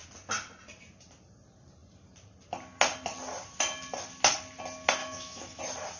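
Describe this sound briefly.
Metal spoon striking and scraping inside a small steel bowl.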